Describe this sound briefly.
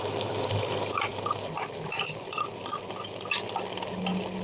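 Metal spoon scraping cream out of a plastic tub into a clay cooking pot.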